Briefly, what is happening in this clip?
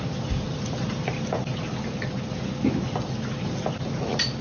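Chef's knife cutting crosswise through a whole fish on a plastic cutting board: irregular clicks and knocks as the blade goes through and meets the board, over a steady low hum.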